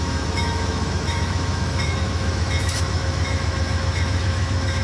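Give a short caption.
Amtrak GE P42DC locomotive's bell ringing steadily over its V16 diesel engine running, the engine growing louder as the locomotive passes slowly by.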